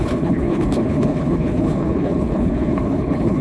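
Cabin noise of a Boeing 737-700 taxiing: its CFM56 jet engines at low power give a steady low rumble with a faint steady whine over it, and light ticks and rattles come through now and then.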